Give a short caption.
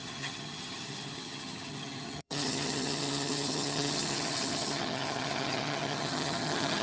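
Engine-driven rice thresher running steadily as paddy bundles are fed in, a continuous mechanical hum and whir.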